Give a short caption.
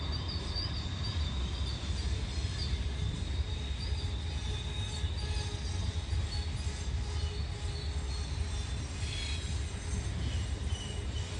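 Norfolk Southern coal train rolling past downhill on a curve: a steady low rumble of wheels on rail, with high, wavering squeal from the wheel flanges that comes and goes.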